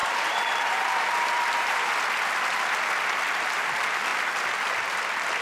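A large theatre audience of about 2,000 applauding steadily.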